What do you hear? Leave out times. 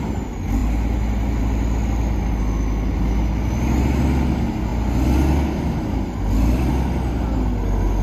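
Heavy diesel engine of earthmoving or logging machinery running under load, its note rising and falling repeatedly as it is revved and eased off.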